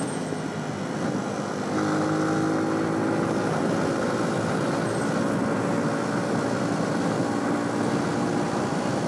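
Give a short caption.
Small motorcycle engine pulling through the gears while riding, its note climbing and dropping back at each gear change, over wind noise on the helmet microphone.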